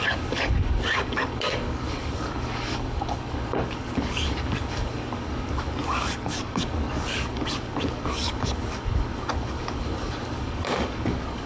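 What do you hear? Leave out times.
Bone folder rubbing book cloth down onto the glued spine of a paperback: a run of short scraping strokes and small taps over a steady low hum.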